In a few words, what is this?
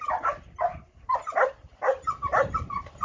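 dog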